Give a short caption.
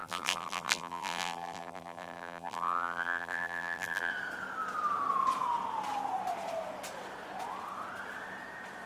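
A siren wailing.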